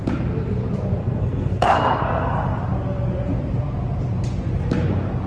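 A single sharp crack of a cricket bat striking the ball about two seconds in, ringing briefly in the hall, with a few lighter knocks around it.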